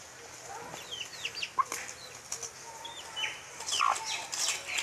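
Chicks peeping in short, high, falling cheeps, with a hen giving an occasional lower cluck; the calls come thicker about four seconds in.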